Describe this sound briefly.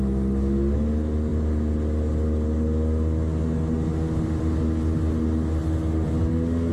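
Outboard motor of a jet boat running under way.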